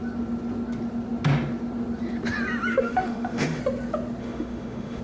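A kitchen cabinet door knocks shut about a second in, over a steady low hum. Faint voice sounds, like a soft chuckle, follow a second or so later.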